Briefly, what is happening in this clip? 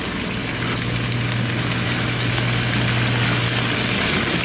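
Flour-and-cornmeal-breaded catfish pieces sizzling and crackling as they fry in about half an inch of hot canola oil in a pan.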